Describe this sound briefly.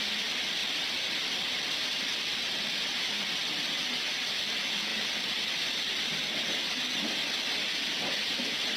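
A steady, even hiss of noise, strongest in the upper-middle range, holding the same level with no breaks.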